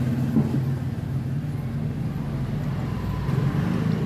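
A motor or engine running steadily with a low, slightly pulsing hum. There is a single light click about three-quarters of half a second in.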